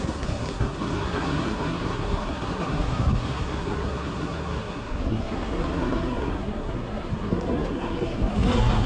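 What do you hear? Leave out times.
Sea swell washing against rocks, with wind buffeting the microphone.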